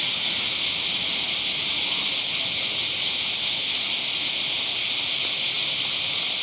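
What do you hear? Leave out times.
Steady, dense drone of a summer cicada chorus.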